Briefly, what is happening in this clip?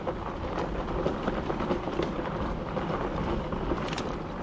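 Electric bike riding fast over a woodland dirt trail: tyres rumbling on packed earth, the bike rattling and jolting over roots and bumps, with wind buffeting the handlebar-mounted microphone.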